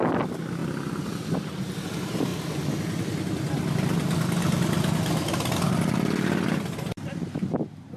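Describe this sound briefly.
Supercharged hot-rod engine with Holley carburettors running with a steady low note.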